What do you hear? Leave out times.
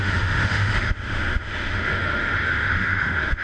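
A 250 four-stroke motocross bike's engine revving hard at race pace, its pitch climbing and falling over and over as the rider works the throttle and gears.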